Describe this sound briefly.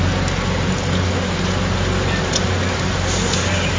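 A burning wood-frame house crackling and popping over a steady rushing noise, with the steady low drone of a fire engine's pump running underneath.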